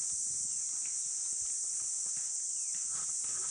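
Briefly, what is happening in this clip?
Steady, high-pitched chorus of insects in the bush, the loudest sound throughout.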